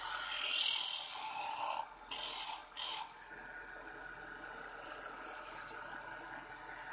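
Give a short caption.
Homemade belt-driven disc sander running with a steady hum.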